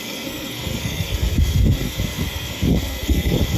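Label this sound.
hiss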